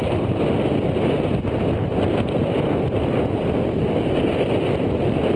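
Wind buffeting the microphone of a body-worn camera high in a treetop: a steady, loud, low rushing noise with no breaks.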